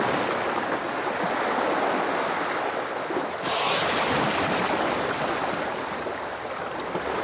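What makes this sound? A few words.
ocean waves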